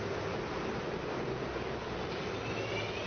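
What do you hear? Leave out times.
R188 subway train standing at the platform with a steady hum from its equipment.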